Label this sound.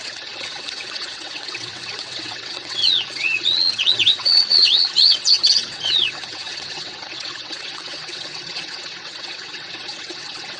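birds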